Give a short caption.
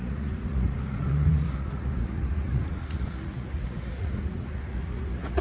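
Wind buffeting a phone microphone outdoors: a low, uneven rumble.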